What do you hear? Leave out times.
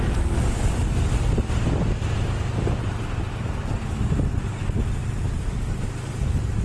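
Wind rushing and buffeting over the microphone of a moving motorbike, with the bike's engine and the road noise of lorries close alongside, steady throughout.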